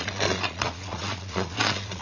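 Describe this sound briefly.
Close-up crunching of packed shaved ice being bitten and chewed: a dense run of crisp, irregular crunches, with a steady low hum underneath.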